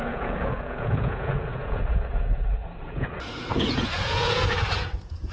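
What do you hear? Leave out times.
R/C monster truck's motors whining, the pitch rising and falling as the throttle is worked, with low knocks as the truck climbs and drops off the ramps.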